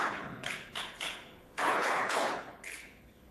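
A small group clapping together on a count-in, in bursts that start sharply about every two seconds and fade away.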